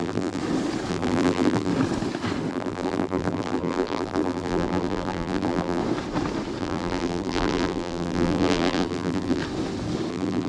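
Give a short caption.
Continuous scraping hiss of edges sliding over hard-packed groomed snow while riding downhill, with wind on the microphone. Louder scrapes come now and then as the edges bite.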